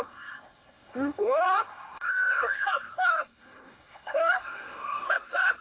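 A cat meowing over and over: a long meow at the start, then a string of shorter meows, coming quickly near the end.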